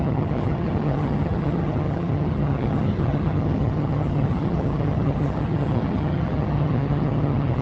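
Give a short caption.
A steady low rumble of heavy vehicle noise, even and unbroken, with no distinct passes or other events standing out.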